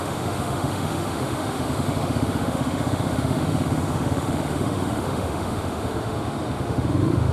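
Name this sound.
surf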